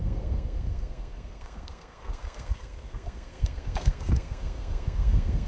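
Wind buffeting the camera microphone, an uneven low rumble, with a few sharp clicks about four seconds in.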